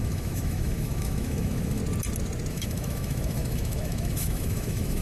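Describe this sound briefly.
Steady low rumble.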